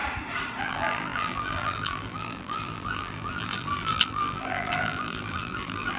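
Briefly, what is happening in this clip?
Close mouth sounds of eating by hand, chewing with many sharp clicks and smacks, while chickens cluck in the background.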